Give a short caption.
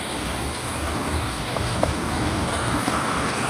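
HO scale model train running on its track: a steady whir of the locomotive's motor and wheels rolling on the rails, with a few light clicks.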